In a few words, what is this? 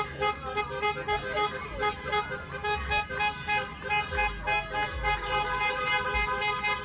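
car horn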